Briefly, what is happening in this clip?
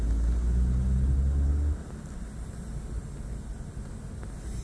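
Engine and road noise of a Suzuki hatchback heard from inside the cabin while driving.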